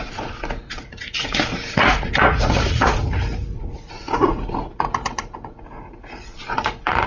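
Pages of a picture book being turned and the book handled: paper rustling with scattered light taps and clicks, the busiest rustle about one and a half to two and a half seconds in.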